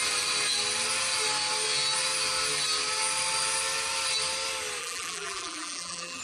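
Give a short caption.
Handheld angle grinder with a hoof-trimming disc grinding a cow's hoof.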